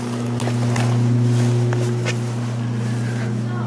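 A steady low mechanical hum, with a sharp click about half a second in and a few fainter ticks.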